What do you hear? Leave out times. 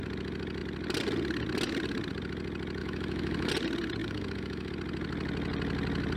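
An engine idling steadily.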